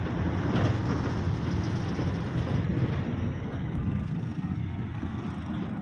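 Heavy diesel engines running steadily: the truck-mounted mobile crane holding a suspended room container, and the flatbed truck driving out from under it. The noise swells about half a second in and eases off towards the end.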